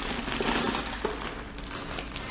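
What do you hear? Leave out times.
Clear plastic wrapping crinkling as it is handled and pulled out of a cardboard box, in several rustling bursts.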